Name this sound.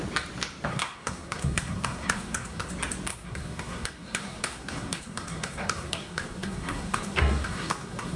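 sausage pricking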